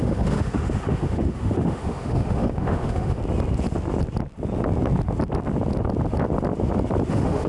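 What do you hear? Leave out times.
Wind buffeting the camera's microphone.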